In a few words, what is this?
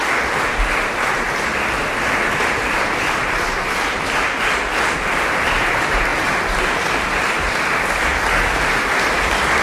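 applause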